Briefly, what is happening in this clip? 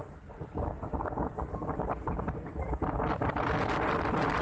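Gusting cyclone wind buffeting the phone microphone over the constant roar of storm surf breaking and washing across the flooded shore.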